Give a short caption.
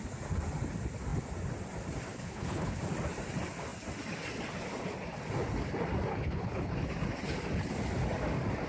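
Muddy flash-flood torrent rushing past: a loud, steady, deep roar of churning water.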